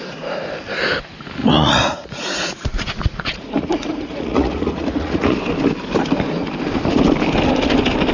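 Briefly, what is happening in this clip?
Giant Reign full-suspension mountain bike riding down a rocky singletrack: tyres rolling and crunching over loose stones, with continual rattles and knocks from the bike.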